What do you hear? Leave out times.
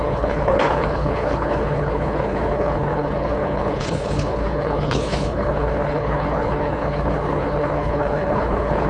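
Engine of a lettuce-harvesting rig running steadily.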